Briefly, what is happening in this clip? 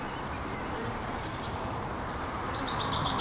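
Steady hum of honeybees around an opened hive.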